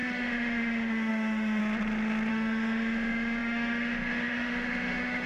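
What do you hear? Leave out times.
Suzuki GSR600's inline-four engine running under way at steady revs.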